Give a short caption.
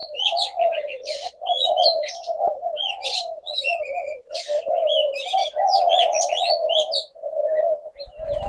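A flock of spotted doves cooing at once, an unbroken chorus of overlapping low coos, with many small birds' short high chirps over it.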